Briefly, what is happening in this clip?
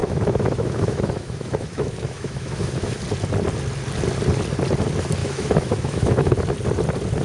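Wind buffeting the microphone over the rush of water along a sailing yacht's hull as it sails through choppy water.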